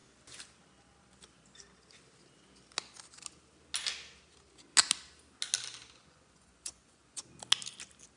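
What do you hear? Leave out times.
Slime being squeezed and worked by hand.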